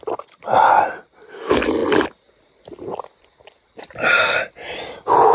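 A man slurping water straight from a creek with his mouth, in a series of loud short sucks about a second apart, mixed with gasping breaths.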